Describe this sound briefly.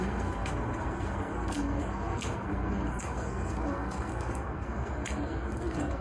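Someone eating noodles: chewing and mouth sounds with scattered sharp clicks, over a low steady hum.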